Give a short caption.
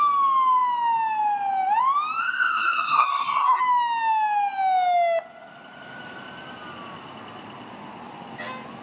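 Fire engine siren on wail: each cycle rises quickly.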